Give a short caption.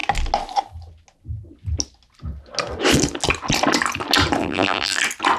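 Close-miked drinking of tapioca bubble tea through a straw. Scattered wet mouth clicks and gulps come first.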